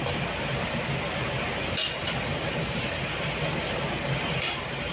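Steady hiss of stovetop cooking, with a few sharp clinks of a metal utensil against the cooking pot.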